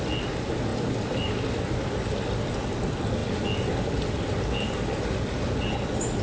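Steady pouring sound of running water, with a short high chirp about once a second.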